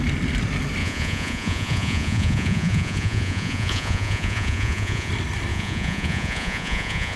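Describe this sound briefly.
Model railway train running along the track, heard from a camera riding on one of its wagons.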